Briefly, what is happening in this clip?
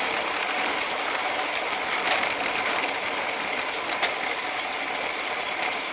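Road-bike freewheel hubs ticking rapidly as riders coast in a tight bunch, over a steady hiss of tyres and wind. The sound is picked up by a camera mounted on the bike.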